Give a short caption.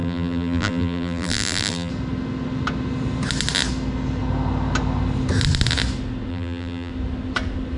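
MIG welder laying a series of short tack welds on thin, stretched steel fender sheet.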